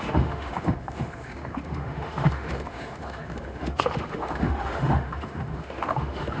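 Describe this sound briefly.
Lake water lapping and splashing against a plastic kayak's hull, with irregular small knocks and splashes and wind on the microphone.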